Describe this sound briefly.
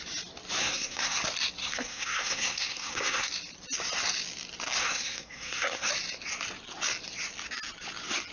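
2021 Topps baseball cards being slid off a stack one at a time by gloved hands: a faint, irregular run of soft card-on-card slides and clicks.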